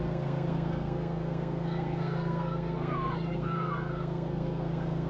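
A steady, unchanging low engine hum runs throughout. About halfway through, brief high gliding calls sound faintly over it.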